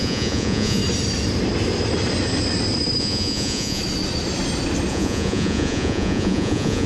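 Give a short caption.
CSX double-stack intermodal container train passing close by: a loud, steady rumble of steel wheels on rail.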